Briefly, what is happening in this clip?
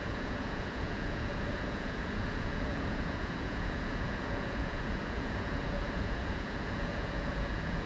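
Steady background noise: a constant low rumble with a faint hiss above it and no distinct events.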